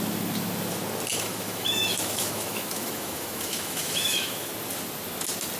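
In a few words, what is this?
bird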